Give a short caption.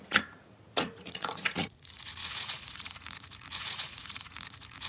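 Hands squeezing and poking slime.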